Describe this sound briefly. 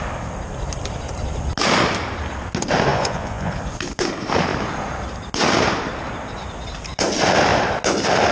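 Shotguns firing at game birds: about fifteen shots spaced irregularly, some sharp and loud, others fainter, several coming in quick pairs, each trailing off in a rolling echo.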